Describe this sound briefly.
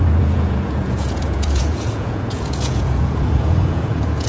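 A blade scraping thin shavings off a wet block of white slate chip.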